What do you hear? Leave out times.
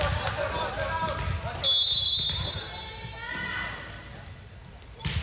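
Indoor volleyball play: the ball being struck and bouncing on the hardwood court, a few short high sneaker squeaks, and indistinct calls and chatter from players and spectators, echoing in the gym.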